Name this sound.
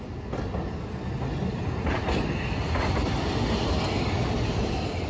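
tram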